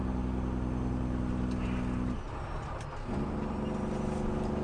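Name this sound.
engine brake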